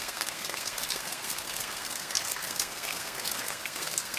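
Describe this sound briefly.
Steady rain falling: an even hiss of water with many small, sharp drop ticks scattered through it.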